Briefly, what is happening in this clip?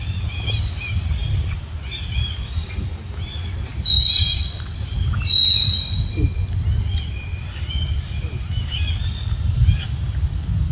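Outdoor forest ambience: a steady low rumble of wind on the microphone, with small birds chirping throughout.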